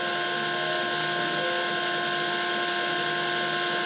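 Belt-driven spindle of a CNC-converted Grizzly G0704 milling machine running at a steady whine while the end mill cuts Delrin, over a constant hiss. Short, shifting tones from the stepper motors come and go as the axes move the cutter.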